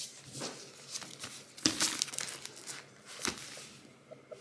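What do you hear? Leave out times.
Plastic mailing bag crinkling as a parcel is handled and opened on a table, with a few light knocks and clinks among the rustling.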